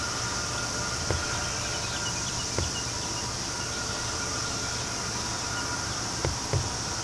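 Summer insects buzzing and shrilling steadily in the trackside vegetation, over a low, steady rumble, with a few short sharp knocks.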